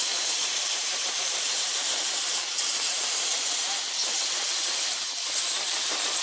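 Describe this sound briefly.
Bosch jigsaw with a metal-cutting blade running and cutting through a painted sheet-steel shelf.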